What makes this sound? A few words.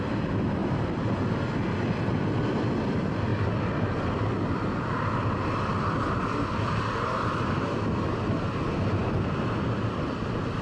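jet engine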